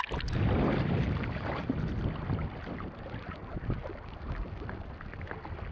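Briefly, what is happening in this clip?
Seawater gurgling and sloshing around a camera held underwater, heard muffled, with uneven surges throughout.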